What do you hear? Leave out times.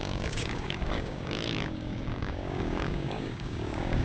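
Dirt bike engine revving up and down as it is ridden around a motocross track, with the pitch rising and falling through the gears. Heard from a camera mounted on the bike, under a heavy low rush of wind on the microphone.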